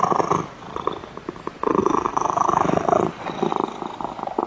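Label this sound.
cat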